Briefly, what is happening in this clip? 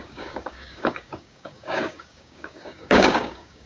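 Cardboard toy box being handled and opened, with scattered taps, scrapes and rustles of the box and its packaging.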